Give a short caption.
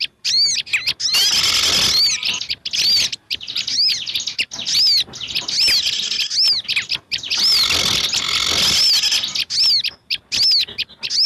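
Bird-lure recording mixing the calls of small garden songbirds (prenjak and ciblek prinias, sirtu, sogok ontong spiderhunter), used to draw small birds in for trapping.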